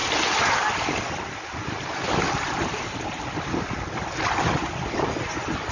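Small waves washing in over a shallow, muddy shore, swelling and fading every couple of seconds, with wind buffeting the microphone.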